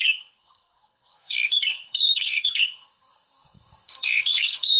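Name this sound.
songbird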